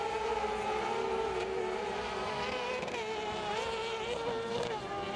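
Kart cross racing engines running hard at high revs, several at once, their pitch wavering up and down as they lift and accelerate through the corners.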